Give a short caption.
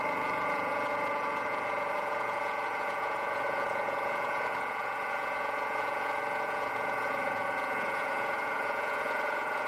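Yamaha Ténéré 700's parallel-twin engine running steadily at road speed, its pitch drifting slightly up and down through the bends.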